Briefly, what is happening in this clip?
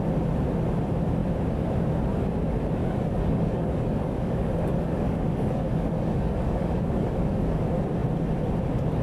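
Steady in-flight noise inside a Boeing 747 cockpit at cruise altitude: an even rush of airflow with a low hum beneath.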